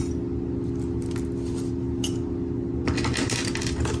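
Small clicks and clinks of costume jewelry being handled and set down on a cloth-covered table, with a quick run of clicks about three seconds in. A steady low hum runs underneath.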